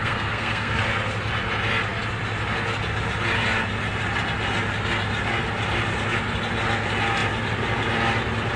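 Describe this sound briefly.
Old self-propelled forage harvester at work, picking up windrowed grass and blowing chopped forage through its spout into a truck driving alongside: a steady, loud mix of engine hum and machinery noise.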